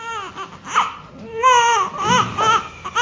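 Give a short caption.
Newborn baby crying.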